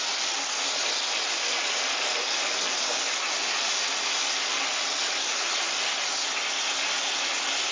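Water spraying steadily from a handheld shower head into a bathtub.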